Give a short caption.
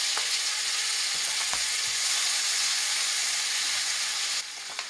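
Chopped tomatoes sizzling loudly as they hit hot oil in a frying pan.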